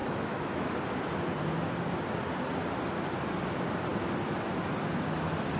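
Steady noise of road traffic, an even rushing rumble with no distinct events.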